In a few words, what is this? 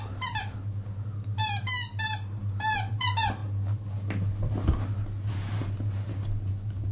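squeaky toy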